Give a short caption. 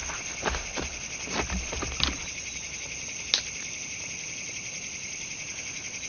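Steady, high-pitched chorus of night insects.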